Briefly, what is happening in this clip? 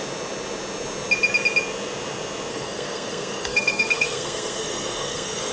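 VENOM Mini prototype tattoo power supply beeping as its buttons are pressed to step the voltage up and down.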